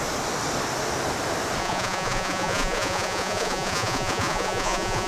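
Steady rush of flowing water from a stream or small waterfall. There is a brief louder knock just before the end.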